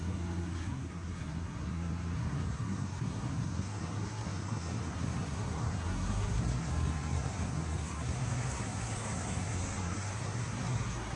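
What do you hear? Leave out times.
Steady low motor-vehicle rumble with a constant hiss over it.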